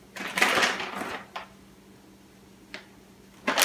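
Plastic raisin package crinkling and rattling as raisins are shaken out of it, in a few short bursts with a single click about three seconds in.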